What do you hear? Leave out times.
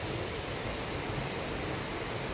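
Steady rushing of a waterfall pouring into a rocky mountain pool.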